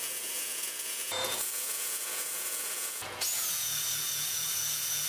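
Arc welding crackle on a steel base plate, in two stretches with a brief break about a second in. About three seconds in it changes to a Makita cordless drill spinning a wire wheel brush against the steel plate: a steady high whine over a low hum.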